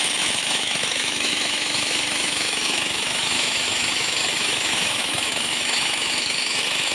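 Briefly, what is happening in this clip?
Corded electric demolition hammer (jackhammer) breaking up a concrete floor slab, its chisel bit hammering rapidly and continuously.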